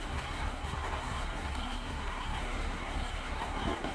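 Heavy Shacman dump truck's diesel engine running at idle, a steady low rumble. Faint short high beeps repeat in the second half.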